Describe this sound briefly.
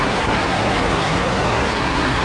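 Mountain stream rushing over rocks and riffles, a steady, unbroken rush of water.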